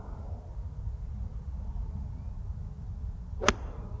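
A golf club striking a ball once, a single crisp click near the end, over a faint low rumble. The shot is called a better strike.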